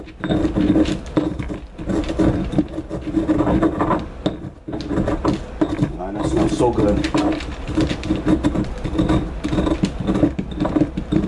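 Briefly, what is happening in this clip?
Dried corn kernels being ground in a volcanic-stone molcajete: the stone pestle is pushed and turned against the bowl in repeated strokes, crunching and grating the kernels into coarse cornmeal. A steady low hum runs underneath.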